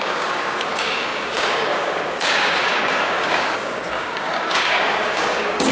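Youth ice hockey play: a steady hiss of skates on the ice broken by several sharp knocks of sticks and puck, with a louder hiss for about a second from about two and a half seconds in.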